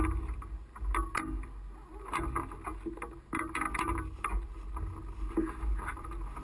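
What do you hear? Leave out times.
Low rumble of wind on a camera mounted atop a powered parachute's mast, broken by scattered knocks as the mast is jostled while the parachute is packed at its base.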